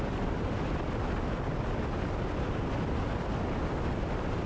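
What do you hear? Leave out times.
Steady running noise of an electric passenger train, heard from the driver's cab: an even rumble with no breaks or clicks.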